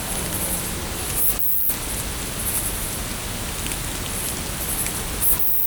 Sound effects > Animals
20250907 01h05 Gergueil D104 Forest - Distant Owl
Hardware : DJI Mic 3 TX. Onboard recorder "Original" / raw mode. With the stock wind-cover. Dangling from a piece of string up some branches. Weather : Processing : Trimmed and normalised in Audacity.
night, field-recording, country-side, Dji-Mic3, September, dji